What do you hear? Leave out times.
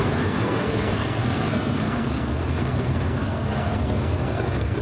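A field of crate-engine V8 dirt late model race cars running together at racing speed around a dirt oval.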